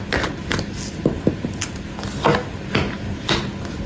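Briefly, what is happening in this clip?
Tarot deck being shuffled by hand: a long, irregular run of soft card snaps and slides.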